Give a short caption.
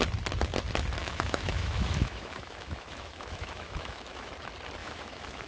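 Rain falling.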